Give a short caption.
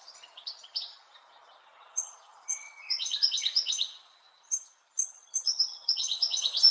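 Songbirds singing.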